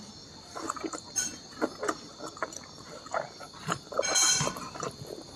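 Close-miked wet chewing and small mouth clicks of someone eating with their hands, with a louder rustling scrape of fingers gathering rice from the plate about four seconds in.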